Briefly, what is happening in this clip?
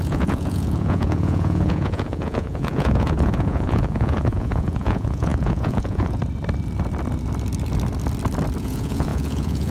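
Motorcycle engine running steadily at road speed, with wind buffeting the microphone.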